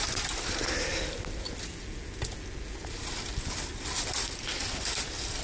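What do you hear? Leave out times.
Crinkly rustling of something being handled.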